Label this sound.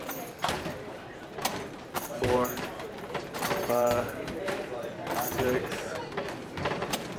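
basketball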